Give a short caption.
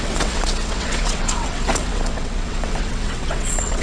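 Brambles and undergrowth rustling, snapping and crackling as a heavy backpack is pushed and dragged down through them, with a couple of brief grunts.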